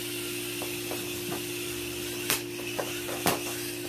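Small toy drone running with a steady hum, with scattered light clicks and two sharper knocks about two and a half and three and a half seconds in, typical of the drone bumping into things after the hover button is pressed.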